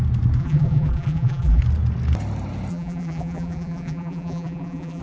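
A motor vehicle passing on the road, a low engine and tyre rumble loudest in the first couple of seconds, then easing to a steadier, quieter hum.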